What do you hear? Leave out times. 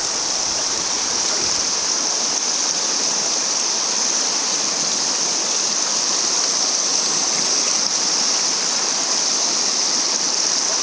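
Steady rush of fast river current around a drift boat's hull, an even hiss with no breaks.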